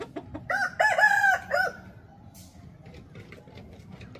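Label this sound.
rooster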